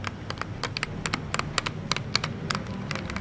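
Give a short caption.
Keys of a Circle C48 keyboard being pressed one after another, a run of irregular key clicks in quick bursts with short pauses between.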